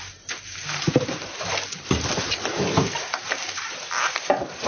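Black plastic bubble wrap crinkling and rustling, with cardboard scraping, as a heavy wrapped 18-inch speaker is lifted out of its cardboard box; the crackling is irregular.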